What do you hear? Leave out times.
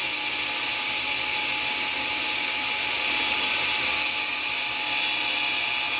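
Table saw running steadily, its blade trimming a thin slice, about a blade's width, off the edge of a wooden piece. A steady high whine sits over the noise of the blade.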